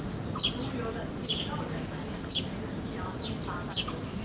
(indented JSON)
{
  "title": "No., Lane, Minxiang Street, East District, Hsinchu City, Taiwan - Lunchtime at Jin Shin Lake",
  "date": "2019-07-26 12:48:00",
  "description": "From within a covered park-bench area overlooking the lake, ducks, other birds and people pass the time, as the lunch hour concludes. Stereo mics (Audiotalaia-Primo ECM 172), recorded via Olympus LS-10.",
  "latitude": "24.78",
  "longitude": "121.01",
  "altitude": "82",
  "timezone": "Asia/Taipei"
}